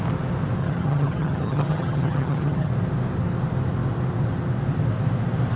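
MTR M-Train electric metro train at the platform giving a steady low rumble with a faint thin hum.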